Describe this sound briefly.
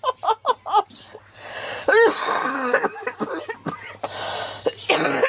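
A person laughing hard.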